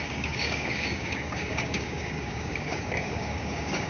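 Passenger train coaches rolling past, their wheels clicking irregularly over rail joints and points above a steady rumble.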